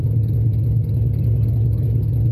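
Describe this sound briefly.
Modified Ford Mustang's exhaust idling with a loud, steady low rumble.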